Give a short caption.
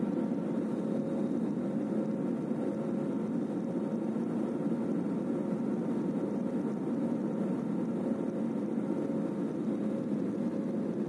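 Steady cabin noise of a twin-engine jet airliner in flight, heard from a window seat beside the wing-mounted turbofan: an even rumble of engine and airflow with a steady hum running through it.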